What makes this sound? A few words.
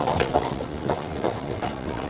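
train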